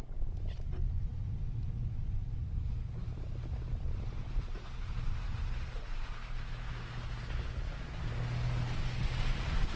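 4x4 truck's engine running steadily on a snowy off-road trail, with a hiss that grows louder near the end.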